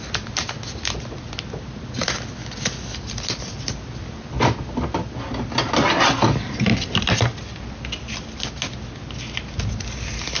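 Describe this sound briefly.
A trading card being handled and fitted into a clear plastic card holder: scattered light clicks and plastic rustles.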